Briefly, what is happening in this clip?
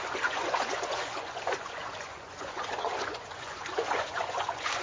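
Small waves lapping against the hull of a wooden rowing boat, faint, coming in gentle irregular swells.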